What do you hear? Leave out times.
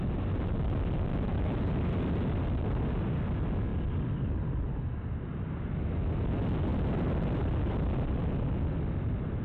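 Motor and propeller of an FPV model aircraft heard through its onboard camera, largely buried under wind rushing over the microphone.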